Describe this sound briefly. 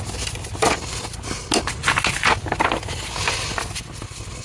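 Paper and card being handled at a craft table: soft rustling of journal pages with scattered light taps and clicks as they are moved and set down.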